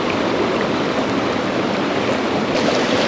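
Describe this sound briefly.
River water running steadily through a shallow run, an even rushing sound.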